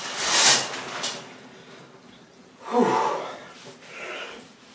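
A person's loud breathy exhales in the first second, then a short sigh-like voiced sound falling in pitch about three seconds in.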